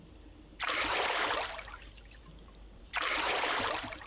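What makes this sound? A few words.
water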